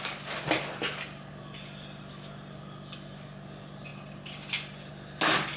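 Hands working a roll of double-sided mounting tape: faint rustles and clicks, then a short, loud rasp of tape being pulled off the roll near the end.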